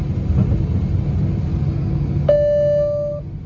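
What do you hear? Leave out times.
Steady low cabin rumble and hum of an Airbus A320 taxiing, heard inside the cabin.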